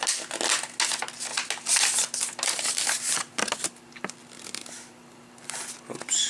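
Paper rustling and crinkling as a folded printed slip is unfolded and handled: many quick, sharp rustles for about the first four seconds, then quieter, with one more short rustle near the end.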